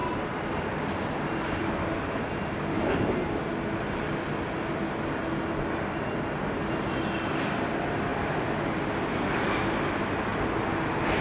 Small alley, Traffic Sound, There came the sound of small factories
Sony Hi-MD MZ-RH1 +Sony ECM-MS907